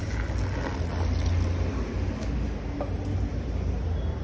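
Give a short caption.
Low, fluctuating outdoor rumble with an even background hiss, with no clear distinct event standing out.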